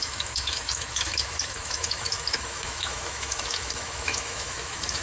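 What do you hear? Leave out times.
Marinated chicken wings frying in hot oil in a wok, a steady sizzling hiss with frequent small pops and crackles as more pieces are added.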